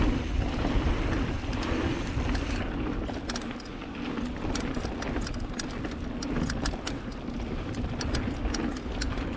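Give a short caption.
Mountain bike riding down a dirt and gravel trail: continuous tyre rumble over the ground, with frequent small knocks and rattles from the bike as it rides over rough ground.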